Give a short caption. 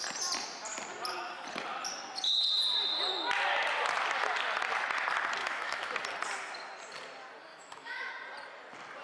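Live indoor basketball in a gym: a basketball dribbling on the hardwood court, sneakers squeaking, and players and spectators calling out.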